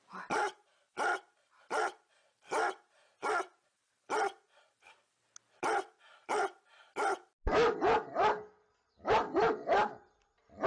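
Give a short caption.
Dogs barking.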